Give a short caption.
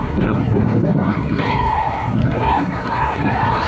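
Several spectators shouting and calling out encouragement to runners going past on the track, their voices overlapping.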